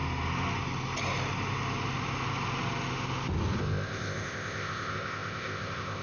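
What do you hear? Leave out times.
Diesel engines of a JCB 3DX backhoe loader and a Tata dump truck running steadily.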